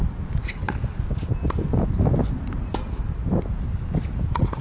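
Wind buffeting the microphone with a loud, uneven rumble, over which come sharp pops of a tennis ball being struck and bouncing during a rally, the clearest about a second in and about three seconds in.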